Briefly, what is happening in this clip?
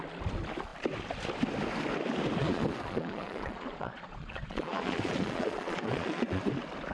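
Wels catfish thrashing at the surface of shallow water.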